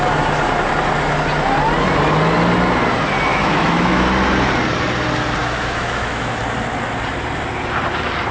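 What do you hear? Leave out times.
Road traffic: articulated city buses and cars driving past with engines running.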